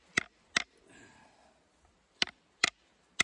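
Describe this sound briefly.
Small fixed-blade knife (ESEE CR 2.5) chopping into a live branch resting on a wooden stump.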